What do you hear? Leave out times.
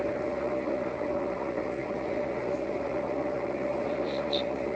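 Nail file rasping back and forth against plastic fake nail tips, over a steady electrical hum.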